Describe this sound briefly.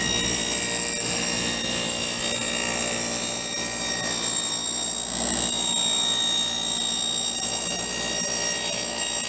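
Table saw running and cutting a dado groove in plywood drawer sides, the blade whining steadily.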